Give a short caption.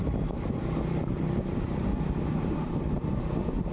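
Road traffic with a steady low rumble and several short, high-pitched vehicle horn toots.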